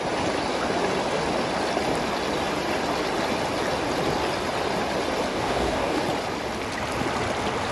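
Shallow rocky river running over stones: a steady, even rush of flowing water.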